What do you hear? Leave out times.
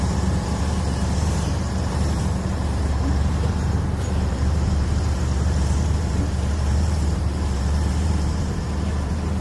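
Bulldozer's diesel engine running steadily, a constant low drone.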